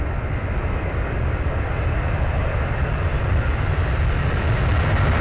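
Airbus A330-342's Rolls-Royce Trent 700 jet engines at takeoff thrust during the takeoff roll: a deep steady rumble with jet roar, slowly growing louder.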